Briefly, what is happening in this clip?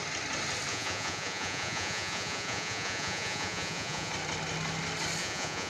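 Engine of a two-wheel power tiller (walking tractor) running steadily.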